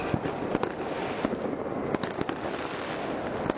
Berlin: Vermessungspunkt Maybachufer / Bürknerstraße - Klangvermessung Kreuzkölln ::: 01.01.2013 ::: 00:07